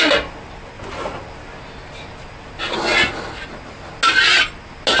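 Metal spatula clanking and scraping against a metal wok with hot oil in it: a few sharp clanks, the loudest a little after four seconds in, with quieter scraping between.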